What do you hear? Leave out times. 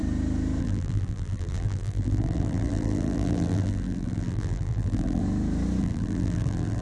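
Kawasaki Brute Force 750 quad's V-twin engine running under load, revving up and falling back several times as the quad works through mud and ruts.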